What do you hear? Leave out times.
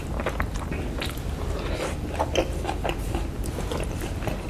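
Close-miked chewing of instant fried noodles and fried tofu: soft, wet mouth clicks at irregular intervals over a low steady hum.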